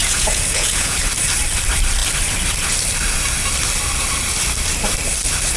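Low wind rumble on the microphone, with a few faint crackles of dry leaves under a cat's paws.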